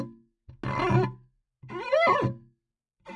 20180426 Sliding on wet glass
friction, glass, onesoundperday2018, slide, sliding, squeak, wet